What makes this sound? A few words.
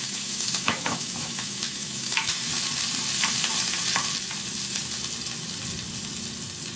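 frying food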